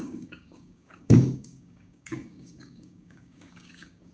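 Three knocks and thumps of tableware being handled on a wooden table, the loudest a heavy thump about one and a half seconds in.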